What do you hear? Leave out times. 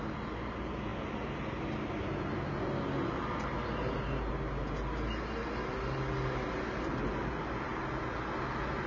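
Diesel engine of a CAT 140M motor grader running steadily as the machine drives along, heard from inside the cab.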